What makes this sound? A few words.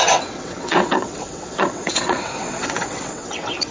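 cookware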